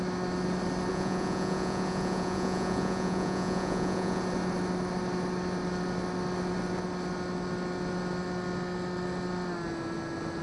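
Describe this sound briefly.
Bixler 2 RC plane's brushless electric motor and pusher propeller whining at a steady pitch over rushing wind on the onboard microphone.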